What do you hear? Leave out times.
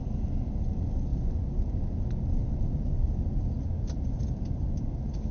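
Car interior while driving: steady engine and road rumble.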